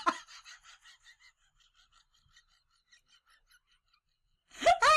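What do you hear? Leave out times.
A woman laughing hard.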